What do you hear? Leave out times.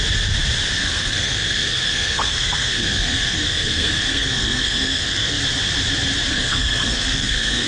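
Steady, unbroken chorus of insects in the background, high and droning.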